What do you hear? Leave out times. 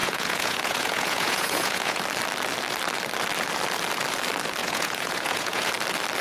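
Steady rain, a dense patter of drops that keeps up without a break.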